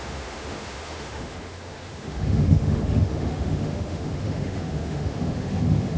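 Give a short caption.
Steady rain hiss.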